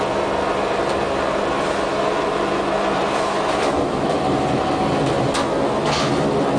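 Aircraft assembly hall ambience: a steady hum of machinery, with a few short knocks in the second half.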